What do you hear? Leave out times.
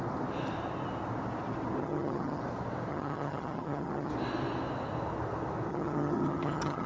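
Wood fire crackling in a hearth, with scattered sharp pops.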